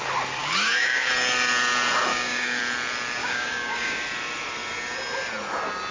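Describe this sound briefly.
RC foam airplane's electric motor and propeller whining in flight.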